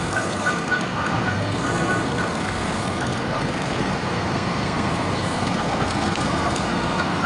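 Steady rush of water pouring over a dam spillway, with faint bird calls now and then.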